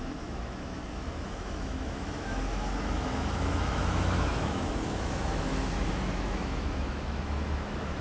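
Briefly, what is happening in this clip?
City street traffic: road vehicles passing by over a steady low rumble.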